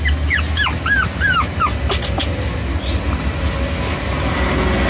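Pug puppy whimpering: a quick run of about eight short, high, arching whimpers in the first two seconds, followed by a couple of faint clicks.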